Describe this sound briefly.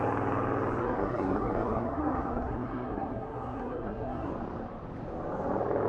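Four-wheel-drive vehicle's engine running steadily under load while it drives through a deep river crossing.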